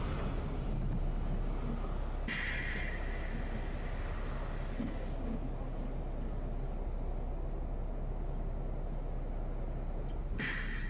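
City bus standing at a stop with its engine idling low and steady. Two sudden hisses of compressed air come from its air system: one about two and a half seconds in that lasts about three seconds, and another near the end.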